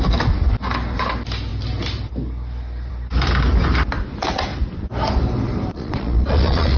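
Clicks, taps and knocks of tools and parts being handled while assembling an e-bike: a wrench at the handlebar clamp, the seat post going in, and cable connectors pushed together, with a few sharper clicks in the second half. A low rumble runs underneath.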